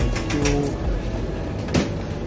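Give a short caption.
Shop room ambience.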